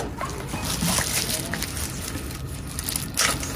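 Soft handling noises, with one sharp knock about three seconds in.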